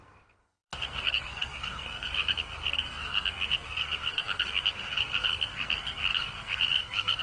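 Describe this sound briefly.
A chorus of frogs calling, a dense fast-pulsing trill, over a low steady rumble.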